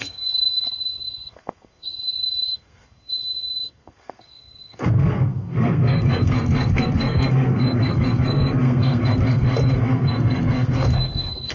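A truck's warning chime sounds, first as one long beep and then as short beeps. The starter then cranks the cold engine steadily for about six seconds without it catching, while the chime keeps beeping in quick pulses. It is a failed cold start.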